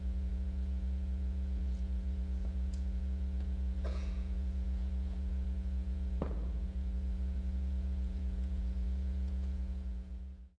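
Loud, steady electrical mains hum with a buzzing stack of overtones, with a few faint knocks and clicks on top and one clearer thud about six seconds in. The sound cuts off abruptly near the end.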